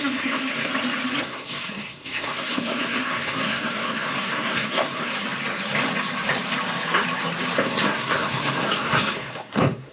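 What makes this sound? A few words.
water tap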